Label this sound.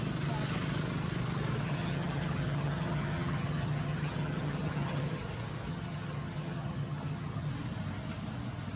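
traffic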